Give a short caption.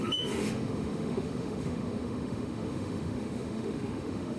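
Steady low rumble of idling motorcycle engines mixed with the rush of a fast river.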